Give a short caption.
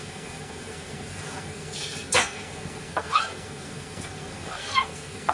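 Pan of nishime vegetable stew and a small pot of water on a gas stove, heating up but not yet at a full rolling boil: a steady hiss of bubbling liquid and flame, with a few scattered sharp pops and clicks.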